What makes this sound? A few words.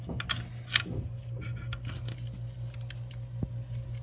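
sheet metal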